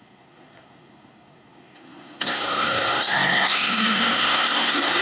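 Cordless drill starting up about two seconds in, its motor whine rising in pitch as it spins up, then running steadily. It is boring a hole through a 2-inch PVC female adapter for a set screw.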